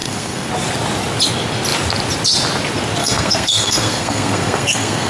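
Baby macaque giving a handful of short, high-pitched squeaks at irregular intervals.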